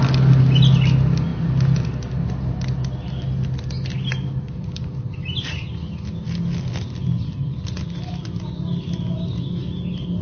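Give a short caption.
Plastic packaging of a new motorcycle battery's acid pack being handled, with scattered crinkles and clicks.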